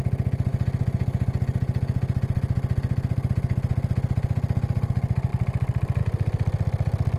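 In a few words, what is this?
lawn mower engine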